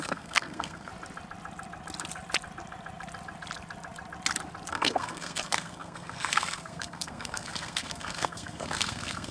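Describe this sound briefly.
Wet mud and muddy water squelching and splashing as bare feet wade through a flooded field and hands dig in the slurry, in irregular sloshes and slaps. A steady low hum runs underneath.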